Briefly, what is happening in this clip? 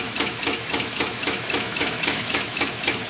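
Radial-wire spot welding machine for electric fan guards running.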